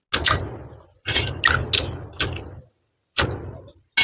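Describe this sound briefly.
Close-miked noodle eating: short bunches of sharp clicks and clinks, with silences between them.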